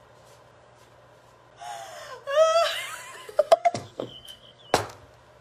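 A woman laughing hard: a high, wavering burst of laughter starting about one and a half seconds in and lasting about three seconds, broken by gasps. A few sharp knocks sound near the end of it.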